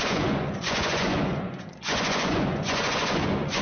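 Rapid automatic gunfire in four bursts of a little under a second each, one after another with short breaks between them.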